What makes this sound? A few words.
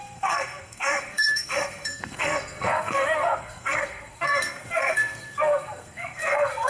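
dog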